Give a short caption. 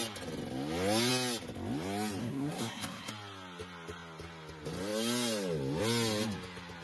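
KTM enduro motorcycle engine revved hard in repeated blips.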